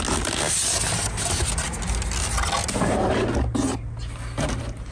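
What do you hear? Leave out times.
A cardboard box being unpacked.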